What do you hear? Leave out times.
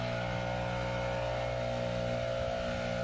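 Gas backpack leaf blower running steadily at high throttle, its engine drone and air rush holding an even pitch.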